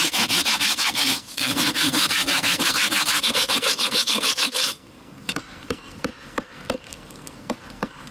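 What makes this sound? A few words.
saw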